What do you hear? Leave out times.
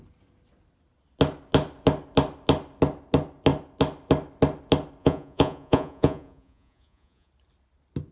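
Mallet striking a glued leather belt loop down onto a knife sheath against a hard bench top, setting the glue bond.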